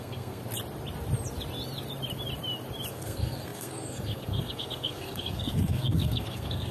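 Small birds chirping over and over in short, high calls. Under them is a faint, irregular rustle of a nylon cast net being handled, which grows louder in the last couple of seconds.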